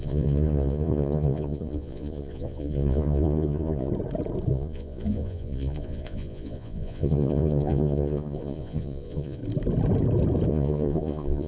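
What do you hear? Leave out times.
Muffled underwater water noise heard through a submerged camera.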